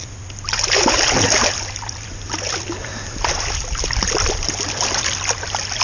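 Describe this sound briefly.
River water splashing in irregular bursts over the steady rush of the current.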